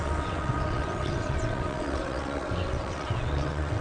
Soundscapes > Urban
20251024 PalauSantJordi SoundTesting Birds Noisy
Urban Ambience Recording in collab with EMAV Audiovisual School, Barcelona, November 2026. Using a Zoom H-1 Recorder.